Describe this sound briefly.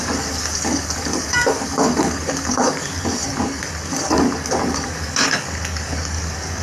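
Peanuts, onion, green chillies, roasted chana dal and fresh curry leaves frying in hot oil in a kadai: a steady sizzle.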